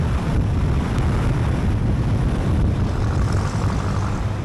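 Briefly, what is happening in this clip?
A car driving at speed: loud, steady road and engine noise dominated by a low rumble.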